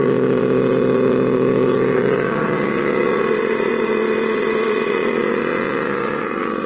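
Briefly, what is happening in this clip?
All In One vacuum pump running with a steady, even hum as it draws wine through a one-micron whole-house cartridge filter.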